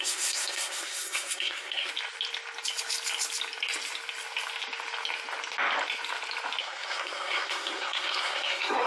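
Piquillo peppers frying gently in a little oil over low heat: a quiet, crackling sizzle, with one louder pop about five and a half seconds in. A faint steady hum runs underneath.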